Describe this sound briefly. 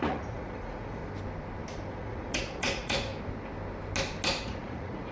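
Sharp metal-on-metal taps and clinks, about a dozen, many in quick pairs, from work on a Holset turbocharger's centre housing held in a steel bench vise.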